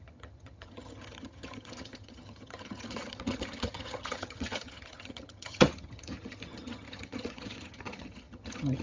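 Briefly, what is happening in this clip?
Plastic packaging crinkling and tearing as it is pulled off by hand, in irregular rustles, with a couple of sharp clicks along the way.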